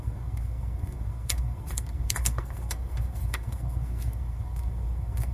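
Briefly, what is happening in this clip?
Small sheet of origami paper being folded and creased by hand.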